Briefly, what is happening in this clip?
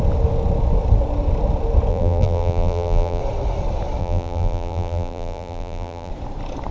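Wind buffeting the microphone of a moving bicycle rider, a gusty low rumble with tyre noise underneath.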